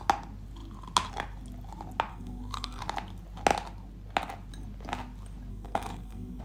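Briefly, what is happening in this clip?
Dry Yampol chalk with a paste being chewed close to the microphone.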